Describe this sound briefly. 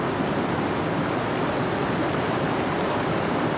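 River water rushing steadily over rapids, an even, unbroken rush.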